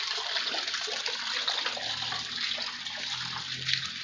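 Steady, soft rush of water running from a hillside spring.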